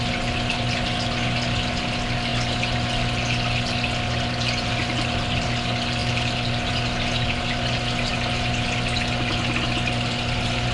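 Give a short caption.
Aquarium filter running: a steady electric motor hum under the constant hiss of moving water.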